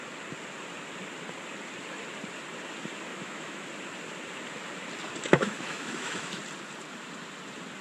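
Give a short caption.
Shallow river rapids rushing steadily.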